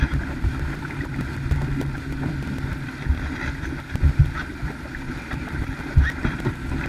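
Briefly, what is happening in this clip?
Wind buffeting the microphone in irregular low thumps over the steady rush of water along the hull of a sailboat under way.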